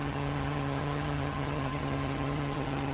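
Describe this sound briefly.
Motorboat under way: the steady drone of its engine under a constant rushing hiss of wind and water.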